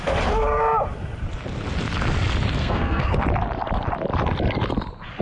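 Water rushing and splashing over a camera riding down a water slide, with a deep rumble of water buffeting the microphone and a brief shout about half a second in. Near the end the rushing gives way to quieter crackling and dripping water.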